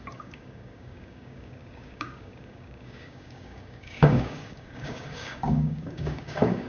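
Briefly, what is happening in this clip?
Raw soap batter poured from a large stainless steel stock pot into white plastic buckets, with scattered sharp knocks as the buckets and pot are handled and set down on a stainless steel table.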